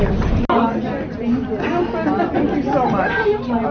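Indistinct chatter of several people talking at once in a room, after a low rumble that cuts off suddenly under a second in.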